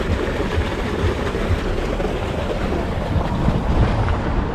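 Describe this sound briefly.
Wind buffeting the microphone.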